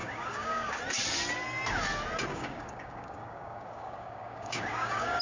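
A 1941 Stearman's Pratt & Whitney R-985 nine-cylinder radial being cranked on its clutch starter in two bursts, about five seconds apart, each with a whine that rises and falls. Sharp pops and short hissing blasts come from the blowout plugs fitted to vent oil trapped in the cylinders by hydraulic lock after a winter's sitting. The engine does not catch.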